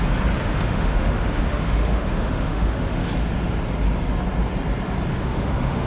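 Steady road traffic noise heard from a moving vehicle: a low rumble with a rushing hiss over it and no separate events.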